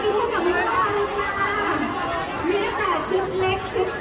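People talking: chatter of voices, with no other distinct sound above it.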